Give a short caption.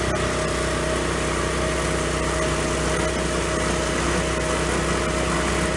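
Firewood processor's engine running steadily.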